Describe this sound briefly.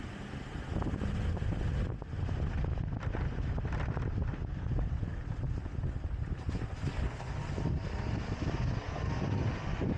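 Toyota Tacoma pickup driving along a rutted dirt trail: a steady low rumble of the truck and its tyres over dirt and stones, with scattered knocks and wind buffeting the microphone.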